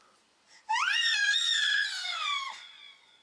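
An 11-month-old baby's high-pitched squeal, rising at the start, held for about two seconds and falling away, with a faint echo from a delay effect trailing off after it.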